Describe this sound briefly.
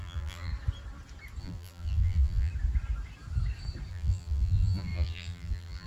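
Outdoor ambience: wind buffeting the microphone as an uneven low rumble that swells and drops, with small birds chirping faintly.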